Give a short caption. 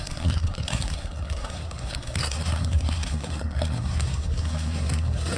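Outdoor noise on a handheld phone's microphone: a steady low rumble with many scattered light clicks and crackles, typical of wind and handling while walking.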